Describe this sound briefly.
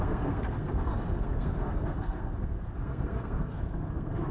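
Steady low background rumble with a few faint clicks and taps.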